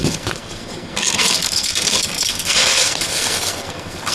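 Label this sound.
running water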